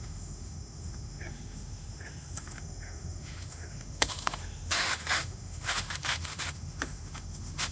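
Steady high insect drone, with scattered short clicks and a brief scrape, about five seconds in, from asphalt ridge cap shingles being handled and set on the ridge.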